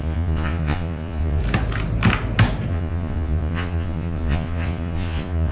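Plastic fork tapping and scraping against a clear plastic salad container: a handful of irregular clicks, the two loudest about two seconds in.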